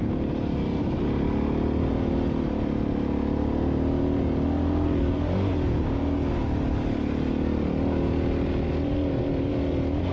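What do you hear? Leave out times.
Suzuki DR-Z400 dual-sport motorcycle's single-cylinder engine running under load on a rough trail. Its pitch keeps rising and falling as the throttle is worked.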